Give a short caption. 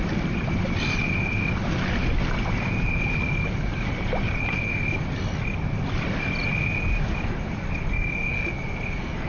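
A cricket singing at night.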